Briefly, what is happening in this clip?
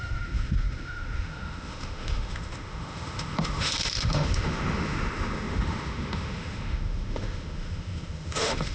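Low rumbling handling and wind noise on the camera microphone, coming in uneven bursts.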